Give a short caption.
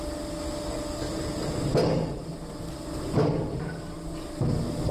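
Steinex hydraulic stone splitter running with a steady hum while granite blocks are shifted on its steel table, giving loud stone-on-steel knocks.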